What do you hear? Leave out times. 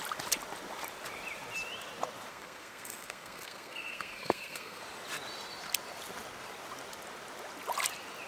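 Water splashing and lapping, with scattered light knocks.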